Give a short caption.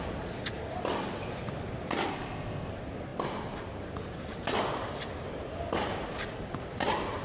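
Tennis rally: racquet strings striking the ball.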